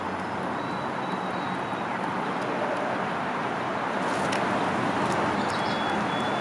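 Steady outdoor background hiss and hum, with faint ticks of a house sparrow pecking seed off a wooden plank. Two faint, thin, high bird whistles come through, one about a second in and one about six seconds in.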